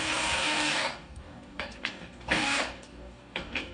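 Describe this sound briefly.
A cordless drill driving set screws through a metal drawer-slide bracket into a wooden cabinet frame. It runs in spurts.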